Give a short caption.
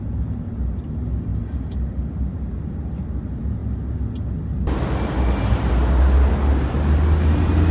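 Steady low road and engine rumble heard from inside a moving car, with a few faint clicks.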